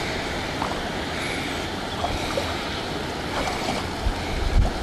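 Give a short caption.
Steady hiss of water running in a drainage ditch.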